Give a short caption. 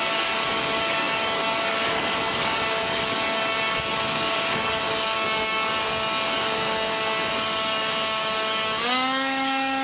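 Electric motor and propeller of a Sky Surfer RC plane in flight, heard from the onboard camera as a steady whine over wind rush.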